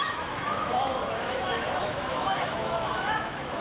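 Youngsters' voices shouting and calling out during a youth football game, several at once, with occasional thuds of the ball being kicked on a hard court.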